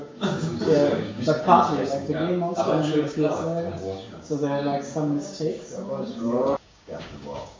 Ein Bild macht durch, Der Kanal, Weisestr. - Ein Bild regt an, Der Kanal Weisestr. 59
Zwei Freunde malen ein Bild in 24 Stunden. Das Triptychon während der Entstehung. Die Maler stellen aus heute abend, 30. Januar im Kanal, Weisestr. 59, 20 Uhr
Deutschland, European Union